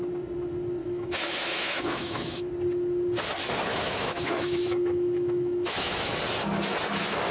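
Arc welding on sheet steel: the welding arc hisses and crackles in three runs of about a second and a half each, with a steady hum in the pauses between them.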